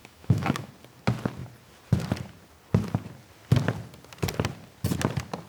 Sound effects > Human sounds and actions
footsteps Logellou1
Footsteps on a wooden floor in the "Paranthoën" big room of the Logelloù artistic center, Penvénan, Bretagne. "Normal" pace, heavy leather shoes. Mono recording, MKH50 / Zoom F8.
feet, footsteps, logellou, parquet, shoes, steps, walk, walking, wood, wooden-floor